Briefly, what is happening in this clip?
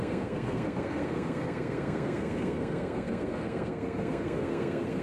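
Motorcycle engine running steadily under way, mixed with rushing wind and road noise.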